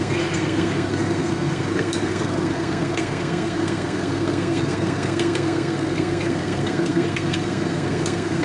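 A metal spoon stirring a thin sauce in a porcelain bowl, with scattered light clinks against the bowl about every second, over a steady low mechanical hum that is the loudest sound.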